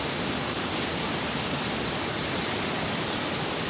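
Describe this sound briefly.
Steady rain falling, an even hiss with no breaks or distinct drops standing out.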